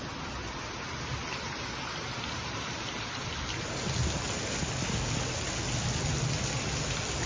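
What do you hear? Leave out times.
Steady hiss of heavy rain mixed with the rush of a muddy river in flood.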